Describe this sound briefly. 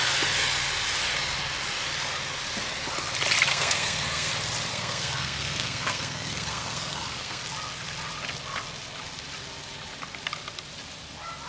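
Tamarind and masala liquid poured into a hot steel kadai of fried onions over a wood fire.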